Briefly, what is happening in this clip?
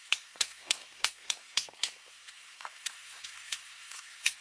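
Splitting axe striking birch rounds, a quick series of sharp cracks and knocks as the wood splits, coming in runs broken by short pauses.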